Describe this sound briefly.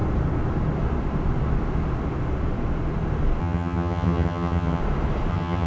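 Car driving along a road: a steady low rumble of engine and tyre noise.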